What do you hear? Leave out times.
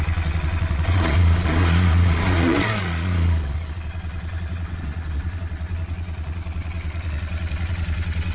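Royal Enfield Continental GT 650's parallel-twin engine idling just after a cold start.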